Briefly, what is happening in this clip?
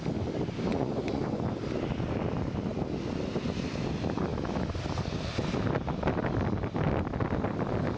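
Boeing 787-9 Dreamliner's jet engines running at low power as it taxis, a steady loud rumble with a hiss. Wind buffets the microphone throughout.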